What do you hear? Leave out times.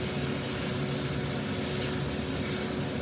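Chicken, shrimp and diced pineapple sizzling steadily in a non-stick frying pan over a gas flame as they are stir-fried, with a steady hum underneath.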